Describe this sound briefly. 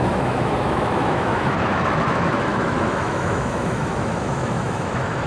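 Steady street traffic noise.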